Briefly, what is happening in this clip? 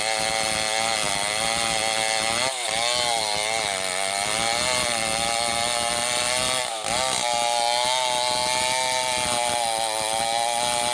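Two-stroke petrol chainsaw cutting into a coconut palm log. The engine is held at high revs, its pitch wavering under load.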